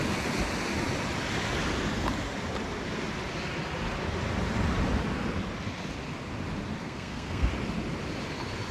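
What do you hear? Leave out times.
Wind buffeting the microphone over the wash of small sea waves on the shore.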